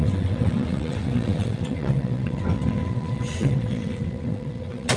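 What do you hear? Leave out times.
Tram riding along the line, heard from inside the car: a steady low rumble of the wheels on the rails with a thin, steady electric hum.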